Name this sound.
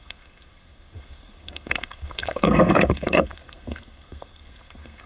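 water splashing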